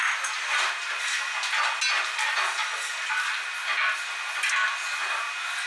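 Knife knocking and clinking against a cutting board on a stainless-steel table as frogs are cut up: about five sharp, irregular hits, the first the loudest, some with a short metallic ring.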